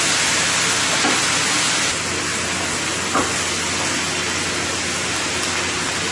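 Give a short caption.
Fish and shredded cabbage sizzling steadily in a stainless steel skillet as they are stir-fried, with a few light knocks of a wooden spoon against the pan.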